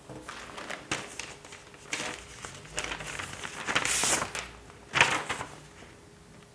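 Paper rustling and crinkling as a manila envelope is handled and opened: a run of irregular rustles, loudest in a half-second burst past the middle and a sharp crackle about a second later.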